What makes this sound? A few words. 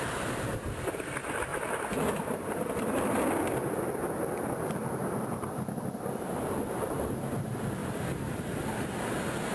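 thunder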